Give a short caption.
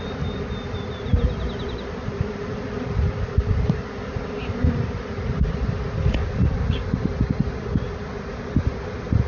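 A swarm of honeybees buzzing steadily, the dense hum of many bees at once, with scattered low thumps.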